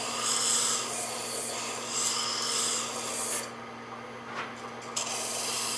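Sandpaper-lined curved sanding block rubbed against a walnut sphere spinning on a wood lathe: a steady scratchy hiss over the lathe's hum. The rubbing lets up for about a second and a half past the middle, then resumes. It is taking chalk off the sphere's high points to mark where it is out of round.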